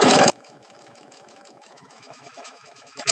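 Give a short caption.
Sewing machine stitching in short bursts while chain piecing small quilt four-patch units.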